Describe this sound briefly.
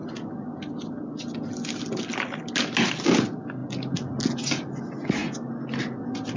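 Scattered short clicks and rustles over a faint steady hum.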